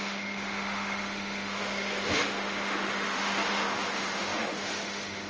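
Roped hydraulic elevator running, heard from inside the car: a steady low hum under a rushing noise that swells through the middle and fades near the end, with one short knock about two seconds in.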